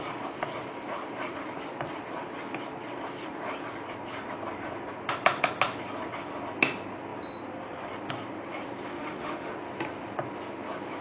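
Butter melting and sizzling gently in a non-stick frying pan kept on low heat so it does not burn, stirred with a silicone spatula. A quick run of clicks comes about five seconds in, with a few single clicks after.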